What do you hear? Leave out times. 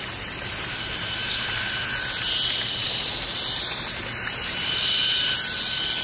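Steady trickle of water.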